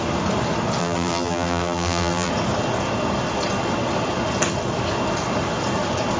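Dried snakeskin gourami pieces shallow-frying in hot oil in a pan: a steady sizzle with scattered small pops and crackles, and one sharper tick about four and a half seconds in.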